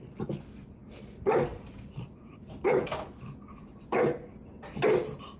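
A small dog barking five short, sharp barks, roughly a second apart.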